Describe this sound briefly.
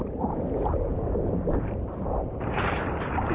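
Wind buffeting the microphone together with water splashing and sloshing as a surfer paddles prone on a surfboard through the ocean.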